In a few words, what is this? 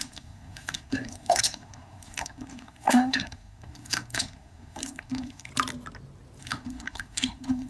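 slime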